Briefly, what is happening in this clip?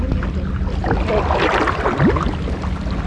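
Kayak paddling on calm water: paddle blades dipping and splashing, with water dripping and small knocks from the boats.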